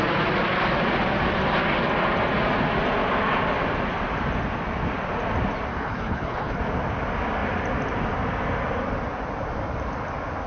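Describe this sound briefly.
Twin-engine Boeing 787 airliner's jet engines at climb power as it passes overhead and recedes after takeoff.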